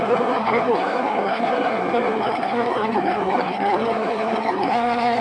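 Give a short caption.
Waverunner Mark III bait boat's electric propeller motors running with a steady whir and several constant hum tones, picked up by the underwater camera mounted on the boat.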